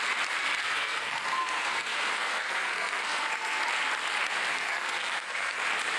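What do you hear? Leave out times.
Audience applauding steadily, with a few short voices calling out over the clapping.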